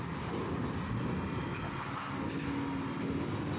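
A Hino diesel cargo truck's engine running as the truck drives slowly past close by, rolling off the ferry's steel ramp.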